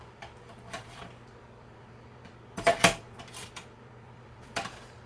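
Hard-shelled eggs clicking and knocking against a clear plastic egg tray and against each other as they are handled and picked up: a scatter of short sharp taps, loudest a little past halfway.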